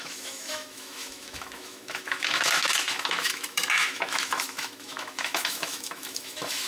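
Plastic wrap on a rack of pork spareribs crinkling and tearing as it is cut open with a kitchen knife, in crackly bursts about two and three and a half seconds in, with clinks of the knife against the metal sheet pan. A steady faint hum runs underneath.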